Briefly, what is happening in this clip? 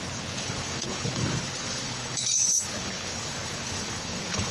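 Water rushing steadily through a washing machine's drain valve and hose as it fills and empties at once, the fault where water let in runs straight out.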